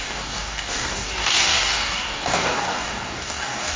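Ice hockey sticks striking the puck: two sharp cracks, the loudest about one and a half seconds in and another about a second later, each ringing briefly in the rink.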